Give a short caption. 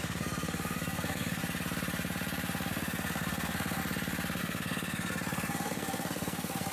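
Mini bike's small single-cylinder engine running, now that a kink has been taken out of its fuel line.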